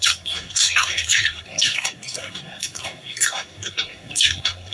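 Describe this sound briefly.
Close-miked chewing of soft boiled dumplings and bread.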